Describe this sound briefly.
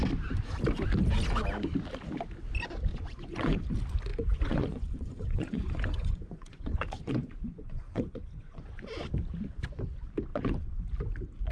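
A jet ski out on the water, with a low, steady rumble and irregular sudden splashes and thuds of water against the hull. Wind buffets the microphone.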